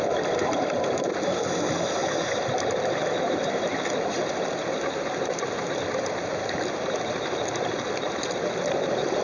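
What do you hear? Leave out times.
Muffled underwater noise picked up through a dive camera's housing, steady throughout.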